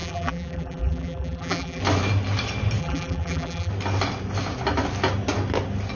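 Puffed lotus seeds (makhana) shifting and knocking against a stainless steel pan as a silicone spatula stirs them, in irregular clicks and scrapes over a steady low hum.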